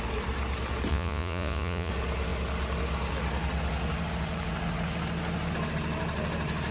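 Heavily loaded Tata lorry's diesel engine running steadily at low revs, under the steady hiss of rain. A single sharp knock comes about half a second in.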